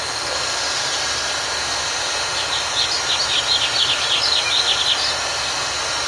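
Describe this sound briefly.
Steady outdoor background noise with a few faint, steady high tones.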